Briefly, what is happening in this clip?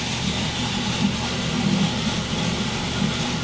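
Probat L12 drum coffee roaster running, a steady machine hum of its motors and fans with a constant hiss.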